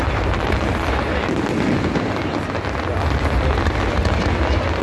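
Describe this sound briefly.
Aerial fireworks bursting: many quick crackling pops from glittering red shells over a steady low rumble.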